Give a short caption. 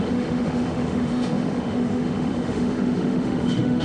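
Tatra T3 tram running, heard from inside the car.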